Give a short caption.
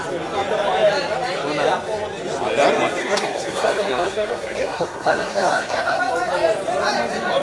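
Crowd chatter: many voices talking and calling out over one another, with no single voice standing out.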